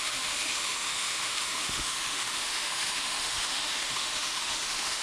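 Water falling steadily from a small man-made waterfall, an even splashing hiss with no pauses.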